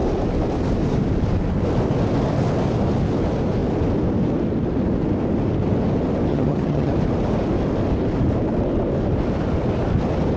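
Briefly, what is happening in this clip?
Steady, loud wind rush on a wing-mounted camera's microphone from the airflow of a tandem hang glider in flight, just after launch.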